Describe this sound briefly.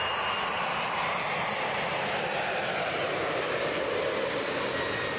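Boeing 747's four jet engines at takeoff power, a loud steady roar as the airliner lifts off and passes close overhead.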